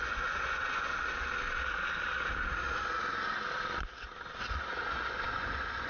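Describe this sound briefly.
Helicopter close by, loud.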